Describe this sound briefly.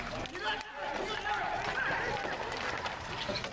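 Street hockey game play: indistinct shouts and calls from players, over repeated sharp clacks of sticks hitting the ball and the asphalt, with running footsteps.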